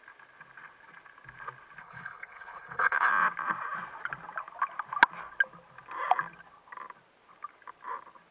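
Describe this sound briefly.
Mares Viper Pro 110 speargun firing underwater.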